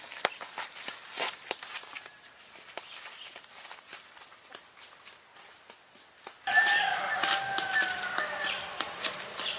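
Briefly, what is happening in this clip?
Footsteps through leaf litter and undergrowth.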